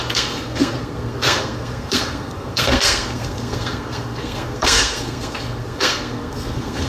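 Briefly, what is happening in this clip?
Plastic water bottles holding some water being flipped and knocking down onto a kitchen counter.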